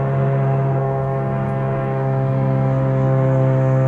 Soboli, Rijeka, Croatia - birds, airplane, motorbike
Primorsko-Goranska županija, Hrvatska, 15 June 2013